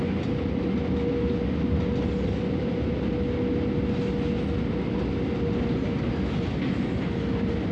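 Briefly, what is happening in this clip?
Running noise of a Scomi/MTrans KL Monorail train heard inside the passenger car: a steady rumble of rubber tyres on the concrete guideway.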